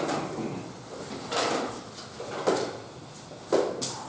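About four short rustles and soft knocks, spread across a few seconds, from a large book and a wooden lectern being handled.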